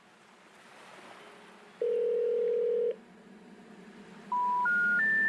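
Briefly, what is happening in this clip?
Telephone line tones.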